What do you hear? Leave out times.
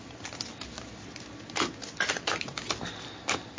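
Glossy trading cards being handled and flipped through by hand.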